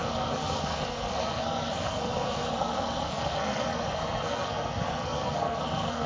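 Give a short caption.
Dryer vent cleaning equipment running steadily while a hose is worked through the vent: a constant machine whir with a faint steady whine, unchanging in level.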